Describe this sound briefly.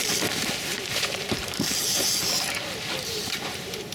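Close rustling of fabric and handling noises, with scattered sharp clicks, as a person moves right up to the microphone.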